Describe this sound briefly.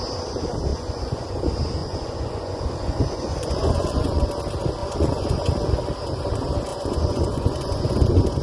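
Truck-mounted borewell drilling rig's engine running steadily, with gusty wind rumbling on the microphone.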